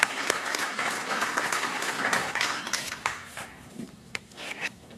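Audience applause, many people clapping, dying away about three and a half seconds in, then a few faint knocks and rustles.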